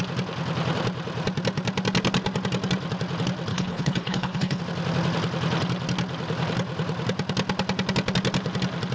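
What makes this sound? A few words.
diesel engine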